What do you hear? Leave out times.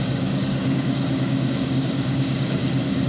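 Claas Lexion 650 combine harvester running steadily while cutting and threshing wheat: a constant engine and machinery hum, growing slightly louder as it comes closer.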